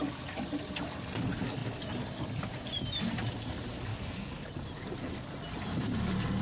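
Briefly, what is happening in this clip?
Low rumble of a small aluminium boat on the water, with a couple of sharp knocks on the hull as a crab pot line is hauled up over a davit pulley.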